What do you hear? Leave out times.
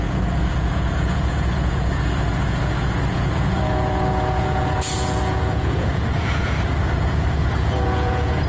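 A loaded CSX freight train rolling past, its locomotives and cars giving a heavy, steady rumble.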